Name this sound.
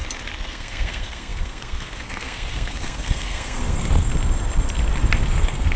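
wind noise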